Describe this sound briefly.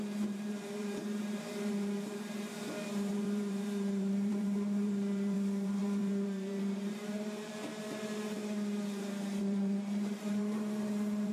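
A steady machine hum.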